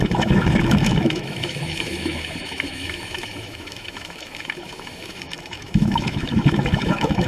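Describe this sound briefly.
Scuba diver's exhaled breath bubbling out of the regulator, recorded underwater.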